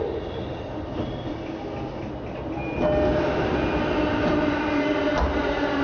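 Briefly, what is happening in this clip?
Running sound heard inside a JR East E233-series electric motor car, MOHA E233-53: a continuous rumble of the train under way with a faint whine from the traction motors and inverter.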